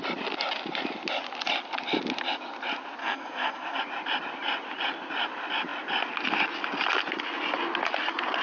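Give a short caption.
Two Staffordshire bull terriers and a Patterdale terrier panting as they tug and chew a plastic bottle between them, with the plastic crackling sharply again and again.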